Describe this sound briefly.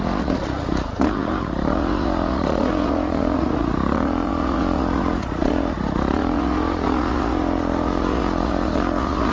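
Honda CRF450RX single-cylinder four-stroke dirt bike engine pulling up a rocky hill, heard from the rider's helmet camera, its pitch rising and falling with the throttle.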